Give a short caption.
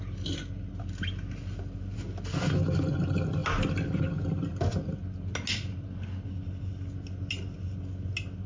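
Scattered light clicks and knocks.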